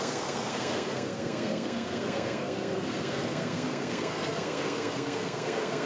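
Dirt modified race cars' V8 engines running at racing speed as the field goes by, a loud, steady din of engines and exhaust.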